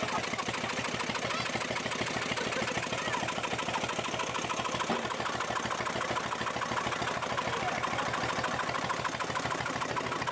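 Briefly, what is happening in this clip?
3 HP Ideal hit-and-miss gas engine running with a fast, even beat.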